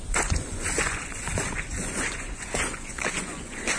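Footsteps walking through dry grass over rocky ground, crunching and swishing at about two steps a second.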